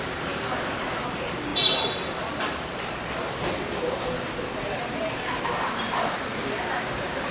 成功市場, Sanchong Dist., New Taipei City - In the market
walking In the market, Traffic Sound
Zoom H4n +Rode NT4
New Taipei City, Taiwan, 13 February 2012